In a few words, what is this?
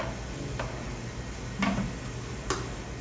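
ladle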